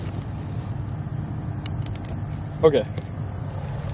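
A steady low rumble with a few faint light clicks, and a voice saying 'Okay' near the end.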